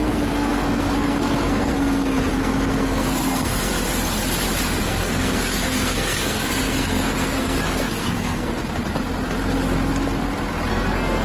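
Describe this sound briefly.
Diesel engine of a loader running as the machine drives over and spreads crushed stone, its engine note rising and dropping several times, with stone crunching under the tyres throughout.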